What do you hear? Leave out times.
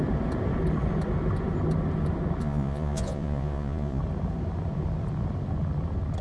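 Steady low rumble of road and engine noise inside a moving car's cabin at motorway speed, swelling slightly a few times, with a few faint clicks.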